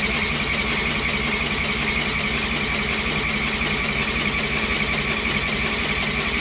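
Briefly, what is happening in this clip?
Electric starter steadily cranking a cold 20 hp Briggs & Stratton V-twin small engine that does not catch: the engine is flooded with fuel.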